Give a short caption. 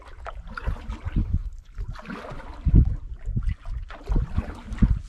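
Water trickling and gurgling around a canoe and its paddle as it is paddled slowly along, with soft, irregular low thuds.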